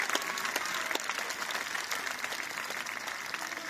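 A large audience applauding: a dense, steady clatter of many hands clapping that eases off slightly toward the end.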